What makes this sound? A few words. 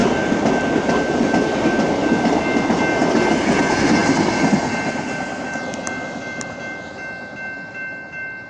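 passenger train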